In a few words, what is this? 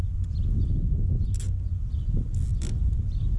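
air conditioner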